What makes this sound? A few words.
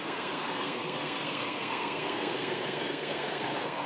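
engine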